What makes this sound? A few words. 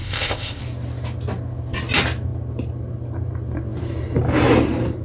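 fork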